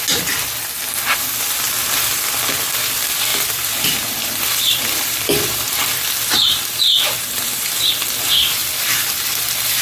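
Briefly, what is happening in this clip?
Eggs with pepperoni and spinach sizzling in a nonstick frying pan while a metal utensil stirs them. The utensil scrapes and taps against the pan.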